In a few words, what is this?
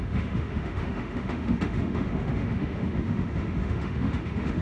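freight train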